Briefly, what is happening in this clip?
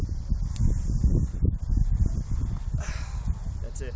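Heavy wind rumble on the microphone.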